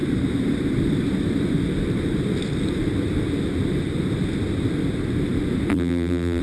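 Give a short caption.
Mountain torrent rushing through a narrow rock gorge, a steady low rumble of water.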